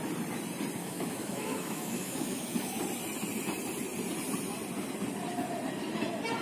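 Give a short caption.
Passenger coaches of a departing train rolling past, a steady rumble of wheels on track.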